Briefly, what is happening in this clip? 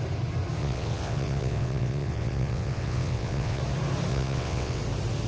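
A field of semi late model V8 dirt-track race cars running at racing speed together, their engines a loud, steady drone.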